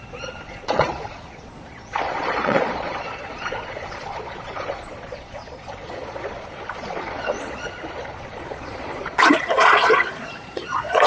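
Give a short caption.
Creek water splashing and trickling in irregular bursts.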